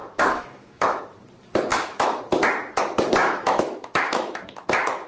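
A slow clap by a small group of men: a few single hand claps spaced well apart, then steadier, faster clapping at about four claps a second. It cuts off suddenly near the end.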